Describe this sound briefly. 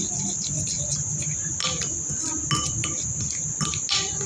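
A spoon stirring thick scrub paste in a glass bowl: soft scraping with a few sharp clinks against the glass.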